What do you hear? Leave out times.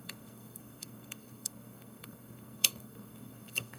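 Small plastic clicks and taps as fingers work a battery's tiny wire connector into its socket on a GPS unit's circuit board.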